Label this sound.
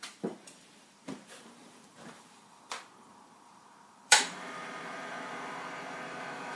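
electric motor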